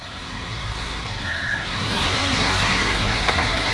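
Street traffic in a busy road lined with matatu minibuses: a steady rumble of running engines and road noise. It builds over the first second or two, then holds steady.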